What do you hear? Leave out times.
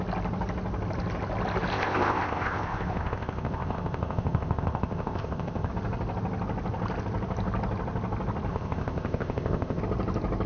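A steady, low engine drone.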